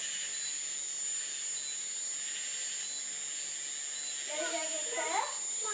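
A steady high-pitched whine throughout, with a person's voice exclaiming, rising in pitch, from about four and a half seconds in.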